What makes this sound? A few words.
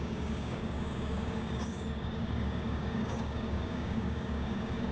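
ship engine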